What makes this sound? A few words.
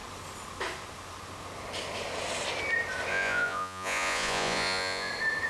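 whistling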